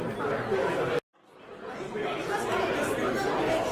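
Indistinct chatter of many people talking in a large room. About a second in it cuts out abruptly, then fades back up within about a second.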